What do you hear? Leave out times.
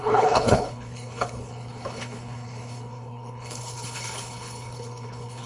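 Kitchenware being handled.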